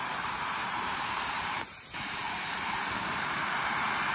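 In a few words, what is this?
car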